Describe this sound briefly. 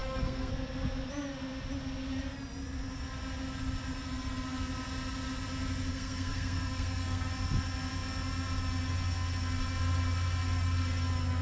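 Small quadcopter drone hovering close by, its propellers giving a steady buzzing whine.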